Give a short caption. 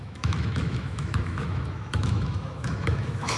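A basketball bouncing on a hardwood gym floor.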